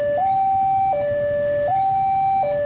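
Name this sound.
level crossing alarm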